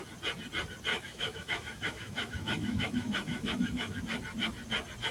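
Breath of Fire done through the nose: a faint, rapid, even run of short forceful exhalations, about three a second, pumped from the abdomen.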